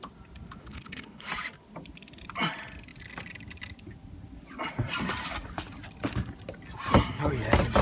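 Indistinct voices mixed with scattered clicks and rattles.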